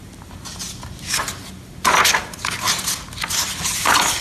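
A hardcover picture book being opened and its pages turned: paper and card rustling and swishing, starting about halfway in after near quiet.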